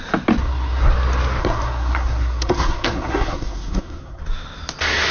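Several sharp knocks and clatters over a steady low hum. About four and a half seconds in, a steady rush of running water starts.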